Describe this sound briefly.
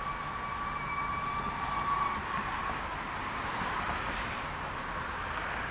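City road traffic: a steady wash of passing cars and engines.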